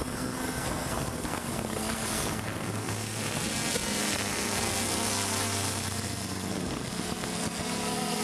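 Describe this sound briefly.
DJI Phantom 2 quadcopter's electric motors and propellers whining steadily in flight.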